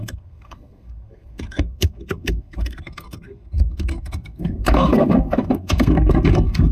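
Metal carburettor parts from a Trabant clicking and clattering as they are handled: scattered single clicks at first, then a dense, louder run of clinks and rattling from about five seconds in.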